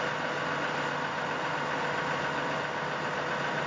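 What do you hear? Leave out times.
Truck diesel engine running steadily while the Versalift aerial boom is operated, with a constant whine on top of the engine.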